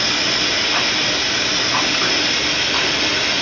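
Butane soldering iron burning with a steady gas hiss.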